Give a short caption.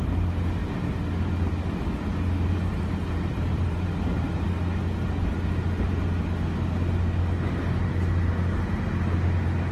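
Cabin noise of a KiHa 32 diesel railcar: the engine hums steadily with an even low drone.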